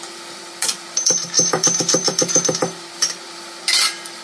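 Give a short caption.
Metal slotted spoon clicking and scraping against an iron kadhai while pakoras fry in hot oil, over a faint steady hum.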